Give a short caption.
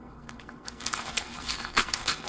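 Foil Pokémon booster pack wrapper crinkling in the hands.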